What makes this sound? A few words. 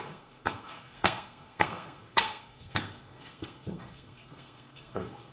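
knocking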